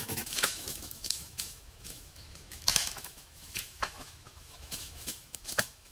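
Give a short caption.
Hand work with wood and branches.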